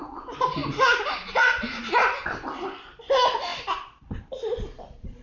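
Toddler laughing in several bouts of giggling while an adult plays with and tickles them.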